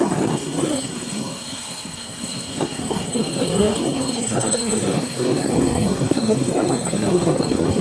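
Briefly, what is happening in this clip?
Heavy X8 coaxial octocopter hovering: its electric motors and propellers give a steady high whine with a few wavering tones as the motors correct. Strong, gusting wind buffets the microphone with an uneven low rumble.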